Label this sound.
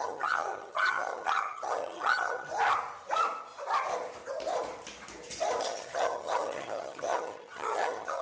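dog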